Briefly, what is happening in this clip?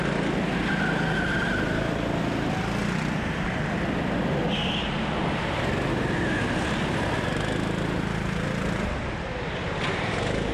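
Rimo 13 hp rental kart's engine running.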